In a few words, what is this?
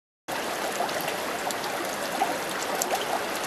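stream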